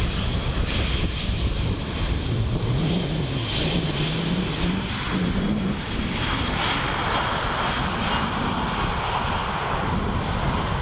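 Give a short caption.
Jet engine noise from an Airbus A320 airliner passing close by: loud and steady, with a high whine over a deep rumble.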